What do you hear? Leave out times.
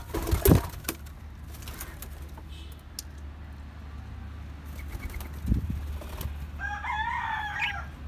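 Caged doves and budgerigars in an aviary.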